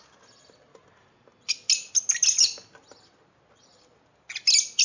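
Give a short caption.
Pet cockatiels and lovebirds in an aviary calling.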